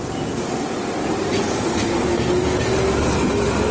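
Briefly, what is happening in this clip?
Tobu 10000-series electric commuter train pulling out of the station.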